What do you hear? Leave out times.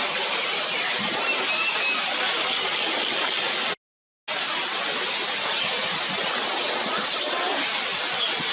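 Steady rushing outdoor background noise, with a few faint high chirps.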